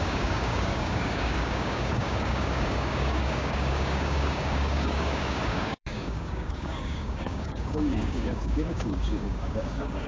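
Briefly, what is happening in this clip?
Steady outdoor noise of road traffic and wind on the phone microphone, heavy in the low rumble, while walking.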